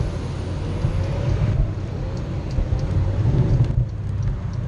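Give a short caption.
Onewheel electric skateboard riding along a concrete sidewalk: the single hub-motor wheel rumbles over the pavement, with a whine that rises and falls in pitch as speed changes.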